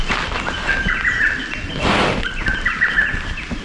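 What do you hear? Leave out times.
Wild birds singing in woodland.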